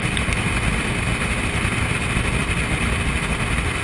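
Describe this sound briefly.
Honda Ruckus scooter's 49 cc single-cylinder four-stroke engine running on the move, with rushing wind noise.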